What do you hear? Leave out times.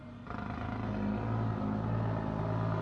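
Mack DM truck's diesel engine brake (jake brake) firing as the truck approaches, a loud, rapid, rattling exhaust note.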